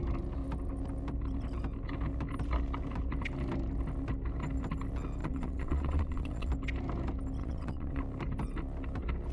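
Rapid clicking and rattling from a camera mounted on a speargun being carried, over a steady low hum.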